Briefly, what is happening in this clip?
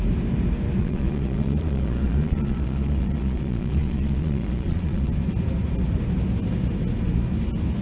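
Low, steady rumble of train-platform ambience.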